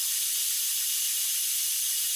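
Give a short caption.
A few light clicks and taps of handling.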